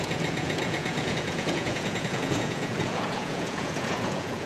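Hydraulic breaker (hammer) hammering concrete and masonry rubble, a rapid, steady run of blows.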